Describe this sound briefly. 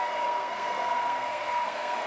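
Handheld hair dryer running steadily, a rush of air with a steady whine from its motor, drying a freshly applied coat of leather colour.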